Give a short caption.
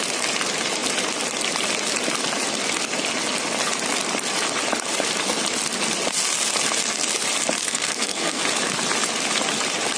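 Snails sizzling in a steel pan over a wood fire as spice paste is poured in.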